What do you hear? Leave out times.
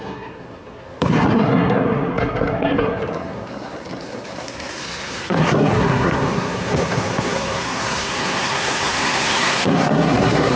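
Fireworks going off.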